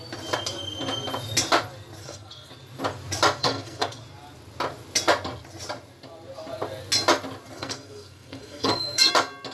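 Flat metal spatula scraping and knocking against a metal kadai as a thick chana dal and sugar mixture is stirred and turned, in irregular strokes and clusters of clicks. A low steady hum runs underneath.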